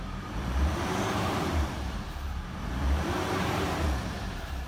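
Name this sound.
car engine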